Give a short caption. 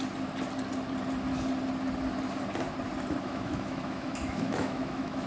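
Eating sounds: chewing, and fingers squishing rice on a plate, over a steady low hum.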